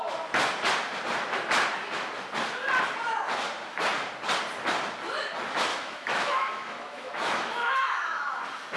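Repeated sharp thuds and slaps from a wrestling match, roughly two or three a second, with voices calling out over them.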